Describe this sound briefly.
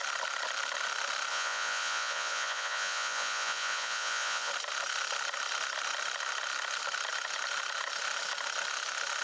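1917 Model T Ford's four-cylinder engine running steadily under load, pulling up a steep grade in high gear, heard from the driver's seat.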